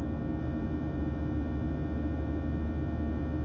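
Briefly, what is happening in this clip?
Boeing 737-800's CFM56-7B turbofan engines heard inside the cabin over the wing while climbing out after takeoff.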